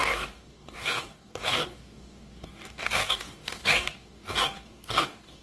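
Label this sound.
corn cutter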